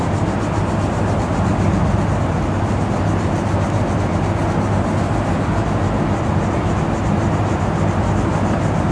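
Crayon rubbing back and forth on paper as a drawing is coloured in, a steady unbroken scribbling.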